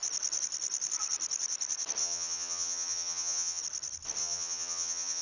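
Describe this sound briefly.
Grasshopper stridulating: a steady, high-pitched buzzing trill of very rapid pulses.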